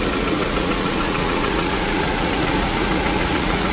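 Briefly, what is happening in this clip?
2007 Honda Accord's 2.4-litre four-cylinder engine idling steadily with the AC compressor engaged and the radiator cooling fans running, heard from the engine bay while the AC system takes its R134a charge.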